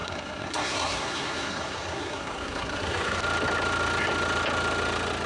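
Car engine idling, with the whine of an electric winch motor joining about two and a half seconds in as the winch runs, and a few clicks.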